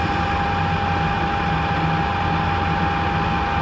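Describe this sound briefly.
Harrison centre lathe running steadily under power with its chuck spinning, turning a bar. A steady, high gear whine sits over the low hum of the motor and headstock.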